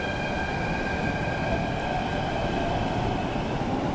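MTR K-Train subway train pulling out of the station behind platform screen doors: a steady rumble with a high electric whine that fades away about three seconds in.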